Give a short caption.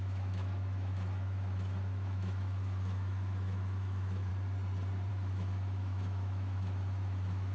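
International Harvester tractor engine running at a steady speed under way, a constant loud low drone heard from the driver's seat.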